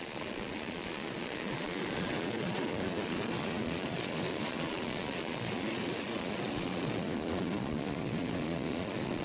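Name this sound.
sea waves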